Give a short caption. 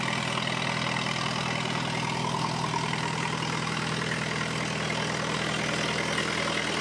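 Engine of a 1952 20 kW generator set running steadily at governed speed under load, driving a 15 kW three-phase electric heater.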